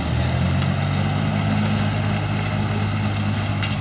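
Shibaura compact tractor's engine running at a steady speed while it drives a rear rotary slasher cutting tall grass.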